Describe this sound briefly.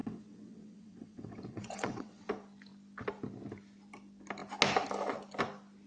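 Fingers working and tightening a knot joining two nylon fishing lines, close to the microphone: scattered small clicks and ticks.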